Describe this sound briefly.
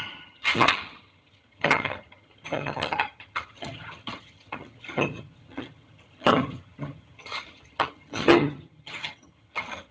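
Irregular footsteps over broken tiles and loose rubble on a concrete floor, with scrapes and small knocks of debris.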